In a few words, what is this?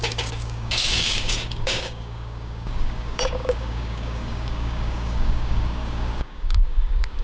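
camping gear handling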